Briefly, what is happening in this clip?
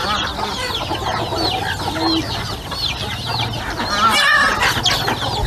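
Flock of chickens clucking steadily while feeding, many short overlapping calls, with a few louder calls standing out now and then.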